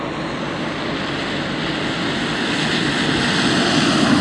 Soundscapes > Urban
Car passing by, recorded with a mobilephone Samsung Galaxy S25, recorded in windy and rainy evening in Tampere suburban area. Wet asphalt with a little gravel on top and car had wintertyres
tyres, car, city, driving